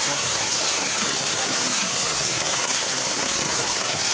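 Steady, dense crackling hiss at an unchanging level, with no rhythm or clear tone.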